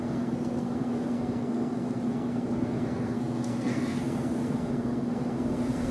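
Steady room hum: an even background hiss with one constant low tone underneath.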